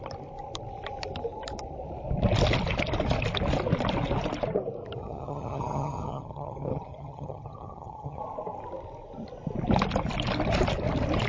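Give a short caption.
Scuba regulator breathing heard underwater.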